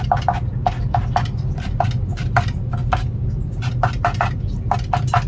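A quick, irregular run of sharp taps from a small painting tool dabbed against watercolour paper, stamping texture into the painting's foreground.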